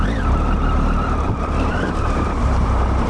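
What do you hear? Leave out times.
Triumph Tiger 800's three-cylinder engine running steadily as the motorcycle is ridden slowly over a rocky, wet stream bed.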